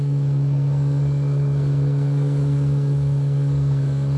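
Motorboat engine running steadily, a constant low drone that holds one pitch throughout.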